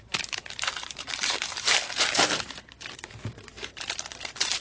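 Plastic trading-card packaging crinkling as it is handled, in irregular crackles with no pause of more than a moment.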